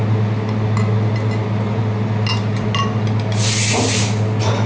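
Metal spoons clinking lightly against drinking glasses and a glass jug over a steady low hum, then, about three and a half seconds in, a short loud hiss lasting under a second.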